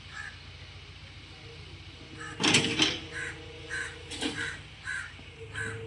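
Crows cawing repeatedly, short calls spaced about every half second to a second, with two louder, harsher bursts about two and a half seconds in and again about a second and a half later.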